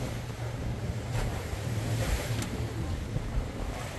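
Tour boat's engine running with a steady low hum, under the rush and splash of the sea against the hull in a rolling swell. Two short clicks come about one and a half and two and a half seconds in.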